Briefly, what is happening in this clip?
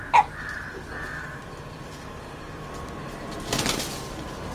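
Two roosters fighting in dry undergrowth.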